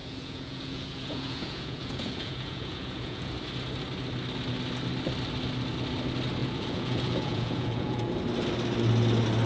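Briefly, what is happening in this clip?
Steam locomotive standing in steam.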